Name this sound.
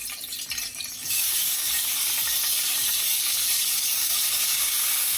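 frying vegetables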